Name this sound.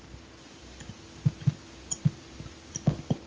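stylus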